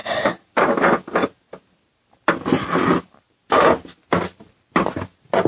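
Handling noise from toy figures being moved by hand over a wooden dollhouse floor: a string of short, irregular rustles and scrapes with brief gaps between them.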